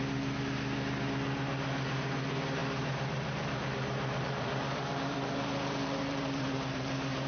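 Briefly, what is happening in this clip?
Gravely zero-turn riding mower running steadily while mowing thick grass.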